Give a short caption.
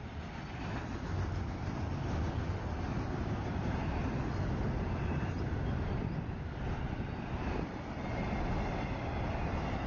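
Freight train rolling past at close range.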